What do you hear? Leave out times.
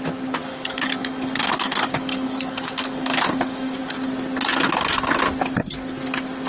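A quick run of hammer blows on a wheel hub clamped in a steel bench vise.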